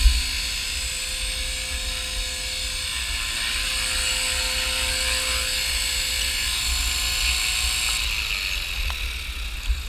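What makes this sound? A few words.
RC helicopter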